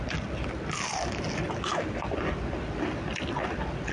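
Crispy fried sepat fish being bitten and chewed: irregular sharp crunches, loudest about a second in, then quieter chewing.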